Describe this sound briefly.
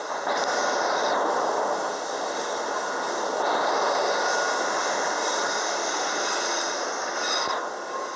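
MBTA Red Line subway car running between stations, heard from inside the car: a continuous rumble and rush of wheels on rail.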